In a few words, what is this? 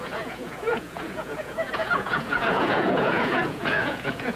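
audience laughter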